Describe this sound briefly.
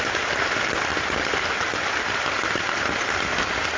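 Rain falling on a tarp.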